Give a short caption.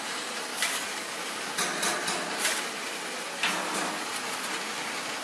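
Stainless-steel automatic egg peeling machine running: a steady mechanical clatter with scattered clicks and knocks as hard-boiled eggs tumble through its wire cage and over its rollers.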